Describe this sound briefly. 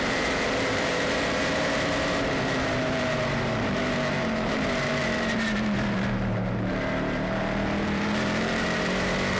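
Pontiac GTO race car's V8 heard from inside the cockpit at racing speed, its note climbing and dropping through gear changes.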